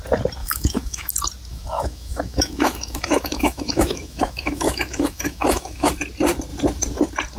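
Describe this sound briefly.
A person chewing and biting food close to the microphone.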